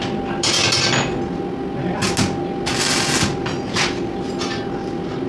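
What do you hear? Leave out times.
Thin steel bars of a window grill being shifted and set in place by hand on a concrete floor.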